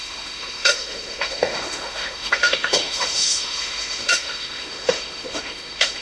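Mutton pieces sizzling in hot oil in a deep pot while a spoon stirs them, knocking and scraping against the pot several times; the meat is being browned (bhuna) in the oil. A short low thump near the end.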